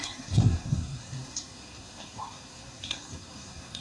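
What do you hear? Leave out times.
Light clicks and knocks of close handling.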